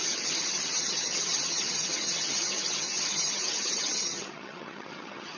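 A steady, loud high-pitched hiss that cuts off suddenly about four seconds in.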